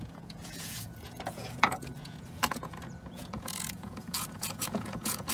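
Clicking and rattling of plastic engine-bay parts as gloved hands work a hose connector loose: one sharp click about one and a half seconds in, then a quick run of clicks, about five a second, near the end.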